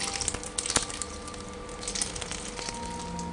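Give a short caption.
Duckling dabbling in shallow water, snapping up floating shrimp.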